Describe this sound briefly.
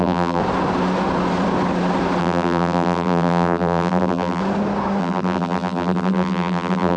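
Kawasaki SX-R 1500 stand-up jet ski's four-stroke four-cylinder engine running at a steady cruising throttle, with water rushing past the hull.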